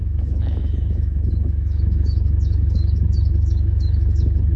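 Narrowboat's diesel engine running steadily, a low even rumble. A small bird sings a run of quick high chirps over it from about one and a half seconds in, for about three seconds.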